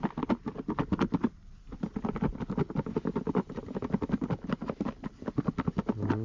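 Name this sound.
clatter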